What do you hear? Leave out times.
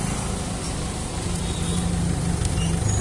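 A vehicle engine running steadily at idle.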